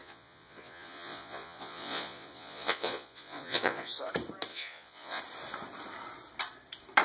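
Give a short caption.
Scattered metallic clinks and knocks as the 60-pound flywheel of a Ford Model A engine is worked loose and eased off the crankshaft by hand.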